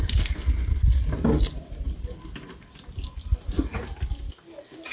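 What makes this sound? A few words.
water tap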